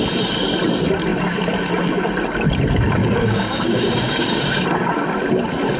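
Scuba regulator breathing picked up by an underwater camera: a hiss on each inhale, twice, with a rush of exhaust bubbles between and after.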